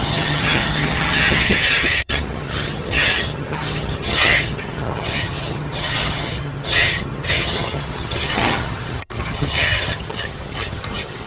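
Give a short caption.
A hand rubbing and scooping dry roasted-rice avalose powder mixed with sugar: repeated gritty rasping strokes, irregularly spaced.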